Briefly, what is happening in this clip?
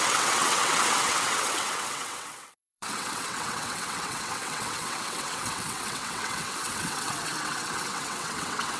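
Many fountain jets spraying up and splashing back down into a pool: a steady rushing of falling water.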